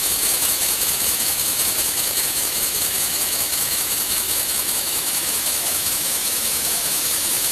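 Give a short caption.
Lego Technic electric motors and plastic gear trains whirring and rattling as the platform tilts and rotates the model car.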